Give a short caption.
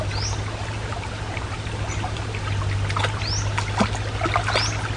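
Shallow stream trickling over rocks under a steady low hum.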